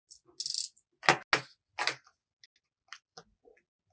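Craft knife cutting through thin card, a short scraping hiss, followed by three sharp clicks and a few lighter ticks as the card and knife are handled.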